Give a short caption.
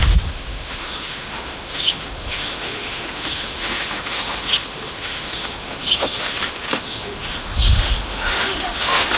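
Small birds chirping over and over in short high notes, with a few low rumbles.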